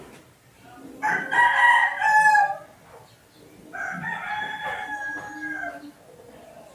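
A rooster crowing twice, each crow a drawn-out call of a second or two, the first much louder than the second.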